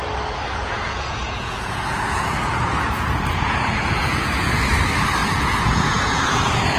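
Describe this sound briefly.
Large diesel farm machinery running steadily.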